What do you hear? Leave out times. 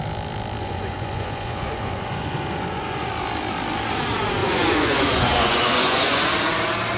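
A 120 mm Schübeler electric ducted fan in an HSD L-39 model jet whines and rushes in flight.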